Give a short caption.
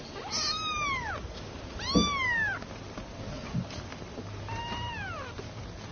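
Newborn golden British kittens mewing.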